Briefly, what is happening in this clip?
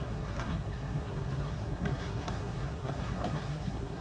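Wheeled excavator's diesel engine running steadily with a low hum, with scattered sharp clicks and knocks.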